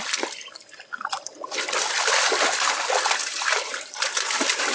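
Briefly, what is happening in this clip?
Hooked fish thrashing and splashing at the water's surface beside the boat, in bursts.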